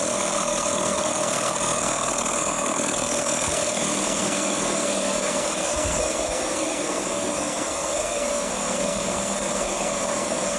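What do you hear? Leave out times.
Harbor Freight Central Pneumatic 21-gallon 2.5 HP oil-free compressor running, loud and steady with a strong hum.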